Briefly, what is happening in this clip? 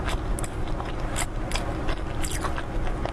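Close-miked chewing and biting of a soft, crumb-coated roll: wet mouth smacks and many small clicks, over a steady low hum.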